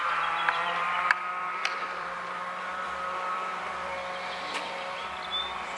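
A steady mechanical hum made of several fixed tones, like a motor or engine running, with a few sharp clicks about one, one and a half and four and a half seconds in.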